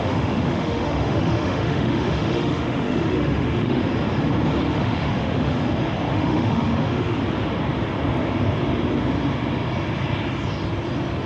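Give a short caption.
Eurofighter Typhoon's twin EJ200 turbofan engines running at taxi power as the jet taxis past.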